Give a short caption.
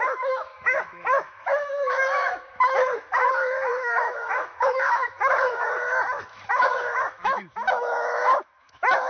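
Treeing Walker coonhounds barking fast and steadily at a tree.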